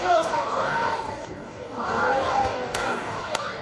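Several voices shouting and calling out over one another, with two sharp knocks about three and three and a half seconds in.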